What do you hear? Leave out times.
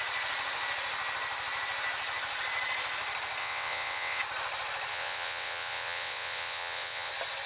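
Band sawmill's blade ripping a large timber plank lengthwise: a loud, steady high-pitched whine over the hiss of the cut.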